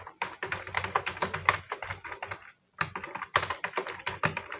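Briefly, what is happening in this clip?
Typing on a computer keyboard.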